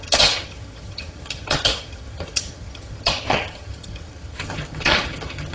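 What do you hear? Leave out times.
Fire burning in a cast-iron wood stove.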